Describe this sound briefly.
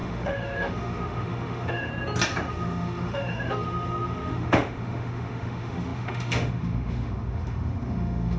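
Puyuma Express TEMU2000 tilting train.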